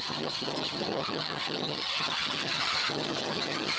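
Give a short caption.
Radio-controlled 4WD off-road racing cars running on the track: several small motors whine together over a constant hiss, their pitch rising and falling briefly as they speed up and slow down.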